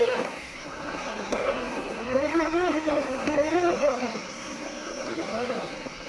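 Electric motor and gearbox whine of a 1/10-scale RC rock crawler built on an Axial SCX10 II chassis, rising and falling in pitch as the throttle is worked on a slow rock climb. A few light knocks are heard along with it.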